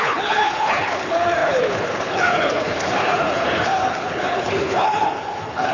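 Voices shouting across a large echoing sports hall during a karate bout: several drawn-out calls and shouts that overlap and glide in pitch, with scattered sharp thuds of blows or feet on the mats.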